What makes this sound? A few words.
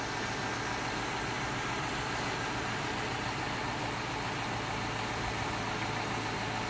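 car engine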